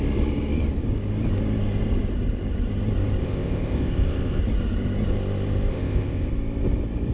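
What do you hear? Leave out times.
Adventure motorcycle engine running under way off-road, its pitch rising and falling several times with throttle and gear changes, over a steady low rumble.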